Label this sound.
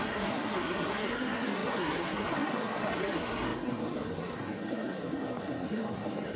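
excavator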